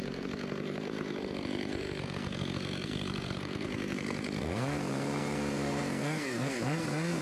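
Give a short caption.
Stihl MS 500i chainsaw running, its throttle opened and let off again and again, so the engine pitch climbs and falls about a dozen times, with steadier stretches of running between.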